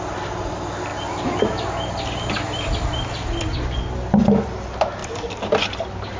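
A bird chirping, a short high note repeated about three times a second, over a steady low hum, with a few sharp knocks in the middle.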